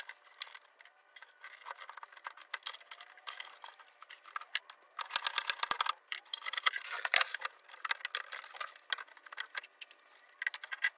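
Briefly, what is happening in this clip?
Workshop hand-work noise: a run of sharp clicks, knocks and rattles of tools and small parts, broken by several short scraping bursts.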